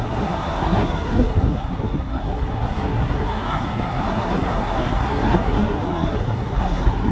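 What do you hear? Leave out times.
Wind buffeting the microphone over a steady rumble of machinery and traffic, with a faint high whine held throughout.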